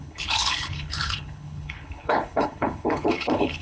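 Wet eating sounds: slurping and smacking while eating spicy snacks, with a run of quick wet smacks about halfway through.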